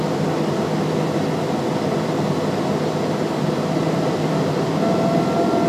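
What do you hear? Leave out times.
Steady drone of a Cessna P210R's piston engine and propeller in cruise flight, heard inside the cabin, with a few steady hum tones over an even roar.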